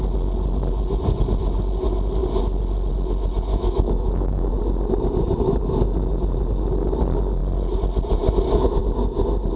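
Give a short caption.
Steady wind rumble buffeting the microphone of a camera riding on a moving road bike, in a strong headwind.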